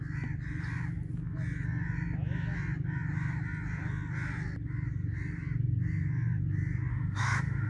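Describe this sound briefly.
Birds calling in many short, repeated calls over a steady low hum.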